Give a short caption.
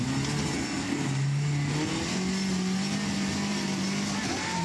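Toyota pickup's engine revving up and down under load as the truck crawls up a rocky ledge.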